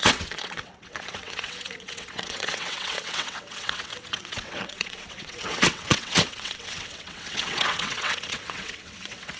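Plastic courier mailer bag crinkling and rustling as it is pulled open and handled. Sharp crackles come about half a second in and twice past the middle.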